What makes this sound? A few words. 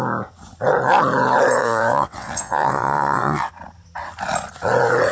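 dog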